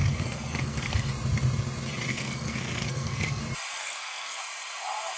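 A handheld gas torch's flame hissing as it heats a copper pipe joint for soldering. For the first few seconds a low rumble runs under the hiss. About four seconds in the rumble drops away suddenly, leaving a thinner, higher hiss.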